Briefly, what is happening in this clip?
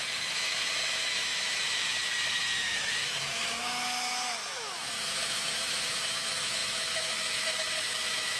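A small steel knife part rubbed back and forth by hand on sandpaper over a wood block, in rapid rhythmic strokes.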